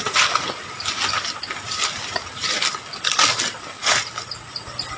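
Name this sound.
insect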